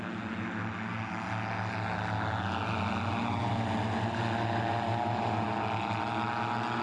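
The Lilium Jet's many electric ducted fans whine steadily as it hovers down for a vertical landing. A strand of the whine drops in pitch about halfway through, and the sound cuts off abruptly near the end.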